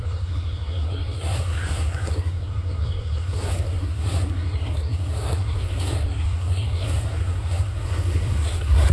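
Outdoor ambience: a steady low rumble with faint birdsong. A loud knock comes twice just before the end.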